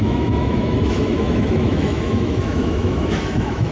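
London Underground Metropolitan line S8 Stock train moving out along the platform: a steady rumble of wheels on the rails, with a faint whine and a few light clicks.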